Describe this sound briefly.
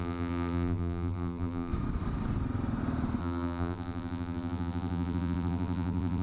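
Kawasaki KLR 650's single-cylinder engine running at road speed.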